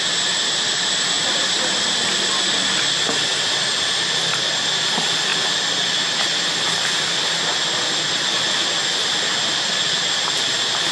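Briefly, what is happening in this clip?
Steady, high-pitched drone of an insect chorus, with a few faint clicks scattered through it.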